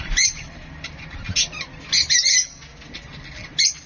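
Young parrot chick squawking shrilly while being hand-fed from a syringe: short sharp begging calls, four or five of them, with a quick cluster near the middle.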